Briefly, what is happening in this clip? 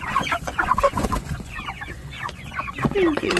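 A flock of chickens, mostly young white meat birds, clucking and peeping nonstop as they crowd in and peck at freshly scattered feed.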